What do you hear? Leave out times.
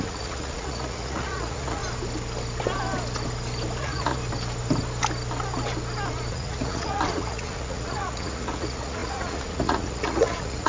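Outdoor ambience: a steady low hum with many faint short chirps and clicks scattered throughout.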